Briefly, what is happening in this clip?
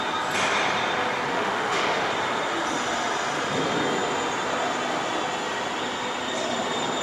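Metal fabrication plant noise.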